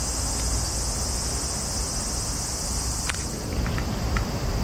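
Chorus of insects: a steady high buzz that fades about three and a half seconds in, with a few short high clicks near the end, over a low rumble.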